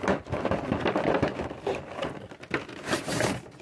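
Cardboard-and-plastic window box of an action figure being handled and opened: rustling, crinkling packaging with irregular clicks and taps, busiest a little after three seconds in.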